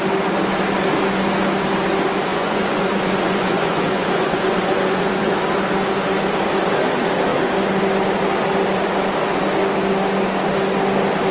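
A steady mechanical whir and hiss, like a fan running, with a low hum that drops out briefly a few times.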